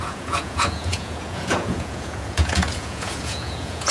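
Keyless chuck of a Hitachi 10.8 V cordless drill driver being tightened by hand onto a drill bit: light clicks of the bit and chuck being handled, then three short, loud ratcheting bursts near the end as the chuck is cinched down.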